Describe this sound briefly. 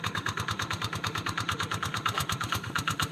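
Kubota RD 85 single-cylinder diesel of a hand tractor running steadily under load while pulling a moldboard plough through dry field soil.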